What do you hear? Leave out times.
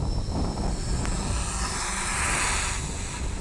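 Heavy wind buffeting on the onboard microphone of a radio-controlled model aircraft in flight, with its electric motor and propeller running underneath.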